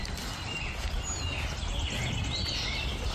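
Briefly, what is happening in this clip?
Birds chirping, many short calls that rise and fall in pitch, over a low, uneven rumble.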